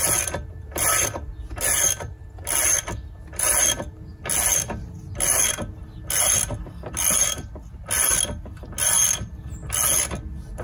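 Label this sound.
ratchet wrench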